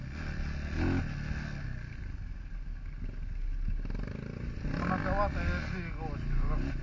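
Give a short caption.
Enduro dirt bike engine heard close up from the rider's own bike while riding a rough forest trail, its level rising and falling with the throttle.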